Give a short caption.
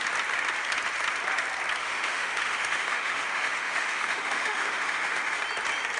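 A large group of people clapping their hands together: a dense, steady patter of many hands.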